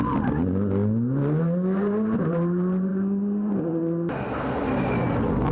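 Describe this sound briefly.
Rally cars at full stage speed: engines revving hard and climbing through gear changes, pitch dropping at each shift.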